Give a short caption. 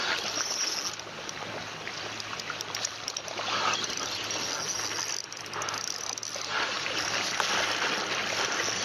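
Seawater washing and splashing over the rocks at the water's edge, swelling and easing in surges, with a faint steady low hum underneath.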